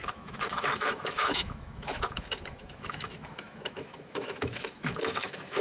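Light clicks and rattles of electrical wires, wire connectors and a small metal thermostat plate being handled and laid out on a plywood board, in a cluster in the first second and a half and another near the end.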